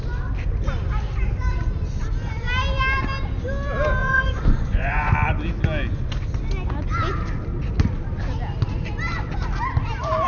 Voordijk, Abcoude, Netherlands - Children playing at local playground
Recorded with two DPA's 4061 as a binaural setup/format.
12 March 2018